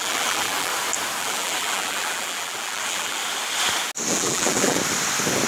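Wind blowing across the microphone; after a cut about four seconds in, small waves washing up on a sandy beach, with the wind still on the microphone.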